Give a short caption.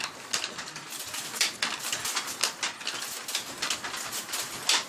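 Wooden handloom clattering as Dhaka cloth is woven: frequent irregular clicks and knocks of the loom's moving parts being worked by hand.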